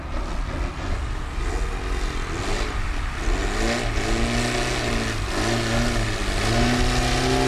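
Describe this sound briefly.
Valach/Fiala 280 B4 petrol engine of a 50% scale Piper Clipped Wing Cub RC model, running at high power with its pitch rising.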